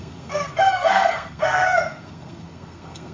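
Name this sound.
rooster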